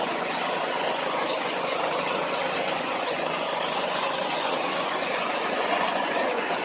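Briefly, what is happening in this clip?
Forage and grass chopper driven by a small petrol engine, running steadily as material is fed into the cutter.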